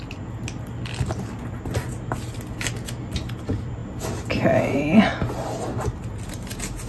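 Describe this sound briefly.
Painter's tape being handled and pressed down onto a canvas panel: faint crinkling and rubbing with many small scattered clicks.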